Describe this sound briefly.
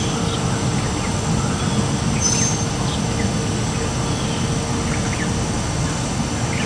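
Soft, faint peeps from a flock of young wild turkeys and their hen as they forage.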